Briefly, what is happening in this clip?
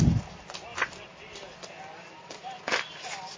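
Plastic Blu-ray case and its paper insert being handled on carpet.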